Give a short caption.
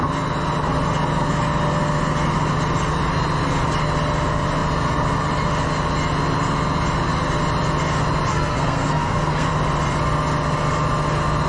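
Steady machinery noise of a ship's engine room: a constant low hum under an even hiss, with no change in level.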